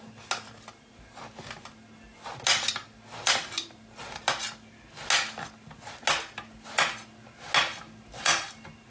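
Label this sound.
knife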